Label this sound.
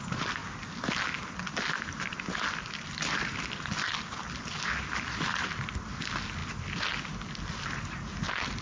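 footsteps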